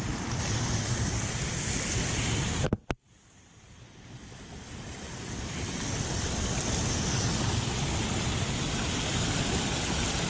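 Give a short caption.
Wind buffeting a body-worn action camera's microphone, a steady rumbling rush.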